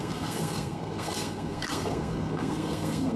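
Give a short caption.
A hand mixing dry pickle spice powders (mustard, chili powder, salt) in a stainless steel bowl: soft gritty rustling with a few brief scratchy strokes.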